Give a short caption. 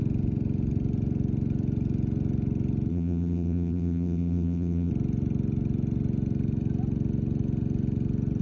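Small petrol engine of a portable water pump running steadily while it drains a pond.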